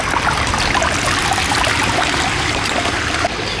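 Small rocky creek running into a pool, a steady trickle and babble of water with many faint small splashing ticks.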